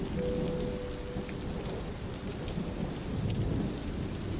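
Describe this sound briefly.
Thunderstorm.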